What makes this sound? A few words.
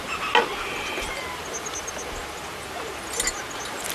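ambience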